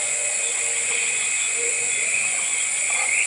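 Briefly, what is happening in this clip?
Steady chorus of insects, a continuous high-pitched buzzing drone in two pitches, with a few faint short calls scattered through it.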